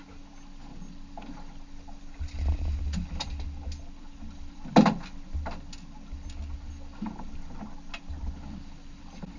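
Small boat's Mercury outboard running with a steady low hum, wind buffeting the microphone, and scattered clicks and knocks from the rod and boat. A single brief loud sound comes about four and a half seconds in.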